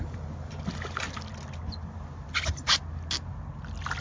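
Hooked striped bass splashing at the surface beside the boat as it is landed, with a few sharp splashes about two and a half to three seconds in. A steady low hum runs underneath.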